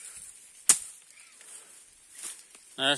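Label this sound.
chopping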